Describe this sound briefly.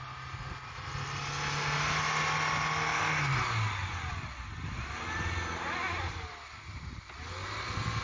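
Lada Niva's engine pulling hard as the car ploughs through deep snow.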